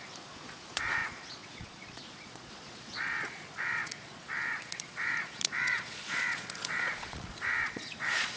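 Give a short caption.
A bird giving short, harsh calls.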